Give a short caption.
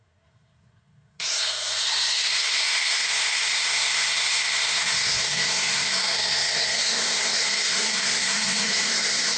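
Angle grinder with a cut-off disc cutting through a steel rod.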